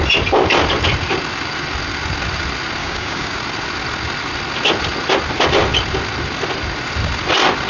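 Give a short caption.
Recycled trapezoid-profile metal roofing panels being handled and laid on a porch roof.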